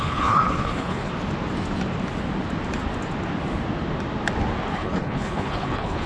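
Steady outdoor background noise on a seafront promenade: a low rumble of wind on the microphone and road traffic, with no distinct event standing out.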